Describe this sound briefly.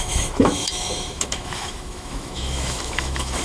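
Sharp knocks and scrapes of handling against a moored boat's gunwale and rope.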